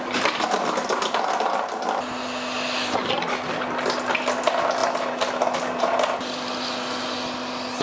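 Petrol pouring in a thin stream from under the car and splashing into a plastic drain pan, with lots of small spatters. A steady hum runs underneath, missing for about the first two seconds.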